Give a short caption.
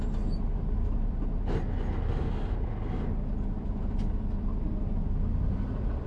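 Ford F800 grain truck engine idling steadily while the truck stands on the scale, heard from inside the cab.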